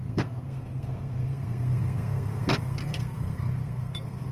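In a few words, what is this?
shock absorber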